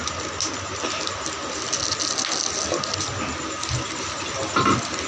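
Steady rushing hiss with a few faint clicks, and a brief louder sound about four and a half seconds in.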